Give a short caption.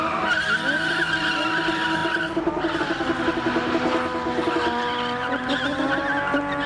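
BMW E30 engine held at high revs while it spins its rear tyres, with tyre screech over it. The revs dip and climb back several times.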